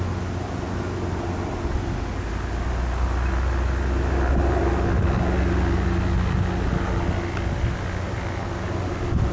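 Cessna 172N Skyhawk's four-cylinder Lycoming piston engine and propeller humming at low landing power as the plane touches down and rolls out, growing louder in the middle and then easing off. A couple of low thumps from the camera being handled.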